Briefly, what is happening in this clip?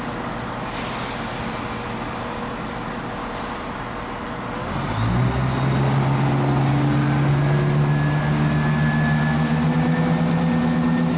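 A train's diesel engine opening up.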